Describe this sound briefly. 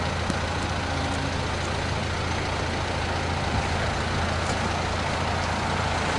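Electric multiple-unit train (SNCB MS08 Siemens Desiro ML) passing over a level crossing.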